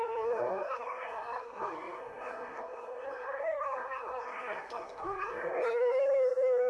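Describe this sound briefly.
Several huskies howling together in a chorus: one dog holds three long, steady howls while the others howl over it at wavering, overlapping pitches.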